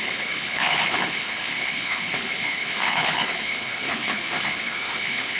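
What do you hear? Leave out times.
Handheld battery milk frother running steadily with a high buzzing whine, its spinning wire whisk whipping heated milk into foam for a cappuccino.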